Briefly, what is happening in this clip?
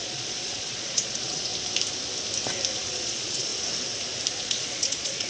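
Steady rain hissing down, with scattered sharper drops striking close by.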